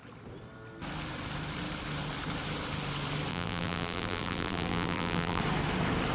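Bass boat's outboard motor running underway, with wind and water rushing past. The sound starts abruptly about a second in after a quiet low hum, and grows gradually louder.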